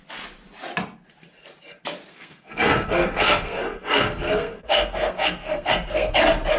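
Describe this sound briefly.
Wooden axe handle, clamped in a bench vise, being rasped by hand. Light, scattered strokes come first.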